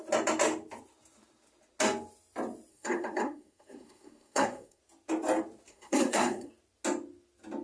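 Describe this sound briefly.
Pliers clicking, tapping and scraping against a microwave oven's sheet-metal cabinet in an irregular string of short knocks while a part of the turntable motor mounting is pried loose.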